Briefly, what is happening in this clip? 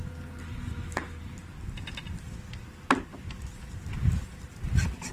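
A large knife cutting around the top of a whole pumpkin to take out its lid: the blade scrapes and creaks through the rind, with scattered sharp clicks.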